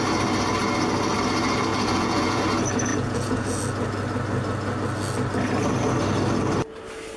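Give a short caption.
Bench pillar drill running, its twist drill boring through the steel of a lathe drive dog.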